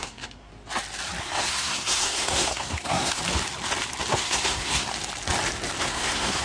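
Plastic packaging being handled, a steady soft rustle with a few small clicks, starting about half a second in.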